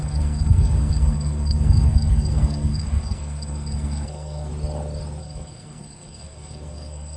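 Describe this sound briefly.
Crickets chirring steadily: one high continuous trill and a lower, evenly pulsing one.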